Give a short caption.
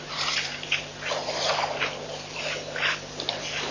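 African elephants drinking at a waterhole.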